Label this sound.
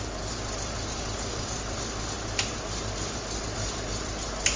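trans brake solenoid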